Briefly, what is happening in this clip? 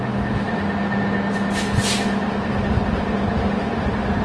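Steady mechanical hum and hiss with a few irregular low thumps. A handful of brief, high scratchy sounds come from a marker writing on a whiteboard.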